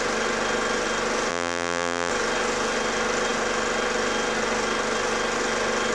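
Steady mechanical hum with hiss, unchanging throughout, carrying a few constant tones.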